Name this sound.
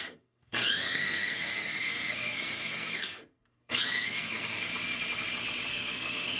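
food chopper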